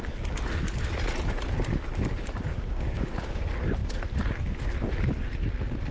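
Wind buffeting the microphone of a camera riding along on a moving mountain bike: a steady low rumble, with frequent small clicks and rattles throughout.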